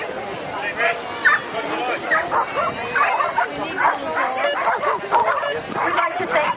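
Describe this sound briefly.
Several dogs barking and yipping over and over, short sharp barks coming thick and fast, with the chatter of a crowd of people underneath.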